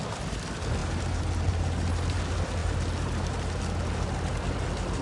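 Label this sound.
boat engine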